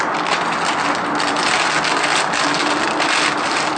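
Crinkling and rustling of a shiny plastic snack wrapper being handled and opened, in short irregular crackles over a faint steady hum.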